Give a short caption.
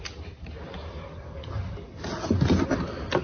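Diesel exhaust fluid trickling faintly from a plastic jug through a funnel into the truck's DEF tank filler.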